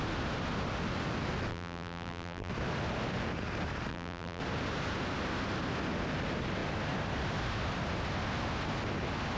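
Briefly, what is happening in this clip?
Steady rush of airflow over a wing-mounted action camera on an Aeroprakt A22 light aircraft in flight, with the engine and propeller drone blended into it.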